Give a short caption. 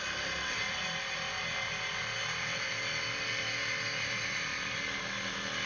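Reciprocating saw with a Lenox Gold blade cutting into the steel exhaust pipe swaged onto the pre-muffler outlet, slitting it so the pipe can be split off.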